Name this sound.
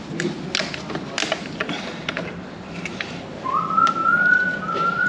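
whistling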